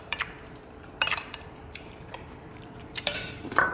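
Metal spoons clinking and scraping against ceramic bowls and plates while eating: short clinks in small clusters, about a third of a second in, just after a second in, and again near the end.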